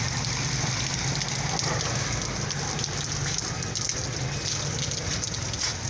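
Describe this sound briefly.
Heavy rain pouring steadily onto wet pavement and a flooded street.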